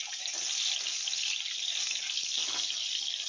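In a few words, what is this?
frying oil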